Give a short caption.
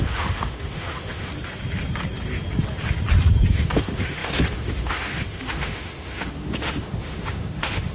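Footsteps of a person walking along a trail.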